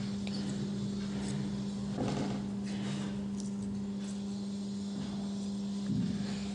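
Scissors cutting small pieces of paper: two short snips, one a little after one and a half seconds in and one near the end, over a steady low hum.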